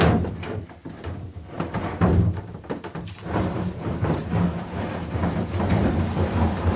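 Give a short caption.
A large plexiglass panel, gripped by suction-cup handles, is lifted and fitted into a display cabinet.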